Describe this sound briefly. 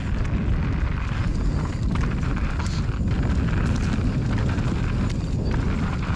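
Mountain bike riding down a rough dirt trail: heavy wind rumble on the microphone, with tyre noise and scattered sharp rattles and clicks from the bike over rocks and roots.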